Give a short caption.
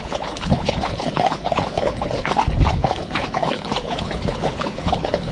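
Hooves of several ponies walking in single file on a wet, muddy lane: a steady, irregular clip-clop of many overlapping hoof falls.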